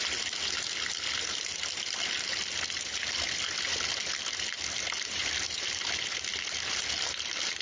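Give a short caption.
Heavy rain falling steadily, an even rushing hiss with no breaks.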